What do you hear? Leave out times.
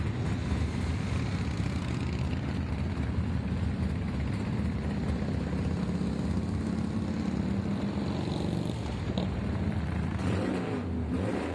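A steady stream of motorcycles, many of them Harley-Davidson V-twins, with pickup trucks among them, driving past on the street.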